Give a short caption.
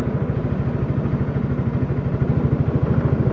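Vehicle engine running steadily while driving, heard from inside the cabin, its pitch shifting a few times with speed.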